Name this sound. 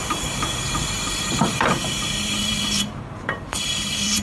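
CRT vacuum release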